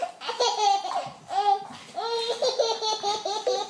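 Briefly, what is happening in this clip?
A baby laughing in short bursts, one belly laugh after another.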